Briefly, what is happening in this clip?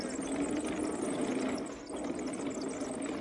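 Homebuilt wooden tank driving on pavement: its two NPC Black Max electric motors drone under power while the wooden-slat tracks roll over the road.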